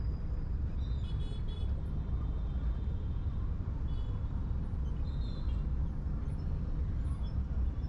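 Busy city street traffic heard from among the vehicles: a steady low rumble of engines and road noise, with short high-pitched toots a few times.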